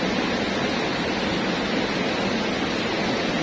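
River water rushing steadily over rocks and rapids, an even hiss with no breaks.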